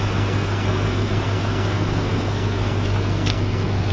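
Toyota Tundra pickup rolling slowly at low speed, its engine running with a steady low hum over the sound of its tyres on asphalt. A few faint ticks come about three and a half seconds in.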